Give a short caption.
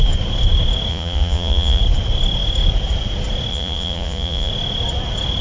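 Insects trilling steadily at a high pitch over a loud, deep rumble.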